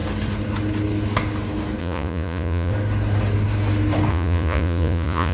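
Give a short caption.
Scrubbing a wet, shampoo-lathered small dog in a sink with a brush and hands: soft scattered squishing and rubbing in the fur, over a steady low hum.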